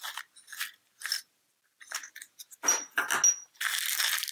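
Small plastic surprise-egg halves handled with a few light scrapes and clicks, then a clear plastic candy bag crinkling in two stretches as it is lifted out of the egg, the second about three and a half seconds in.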